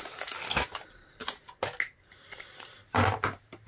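Foil wrapper crinkling as it is peeled off a chocolate egg, then a few light clicks and, about three seconds in, a sharp crunch as the hollow milk-chocolate shell is cracked apart to free the plastic toy capsule inside.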